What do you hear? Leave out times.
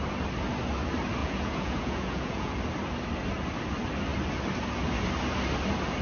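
Xiaomi portable steam iron running as a handheld garment steamer: a steady hiss of steam with a low hum under it, unbroken throughout.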